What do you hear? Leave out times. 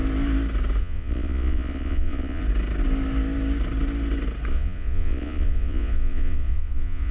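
Dirt bike engine revving up and down as it is ridden over a rough trail, with wind and vibration rumbling on the microphone.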